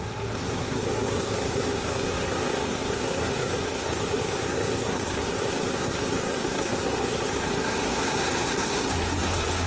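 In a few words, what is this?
car engine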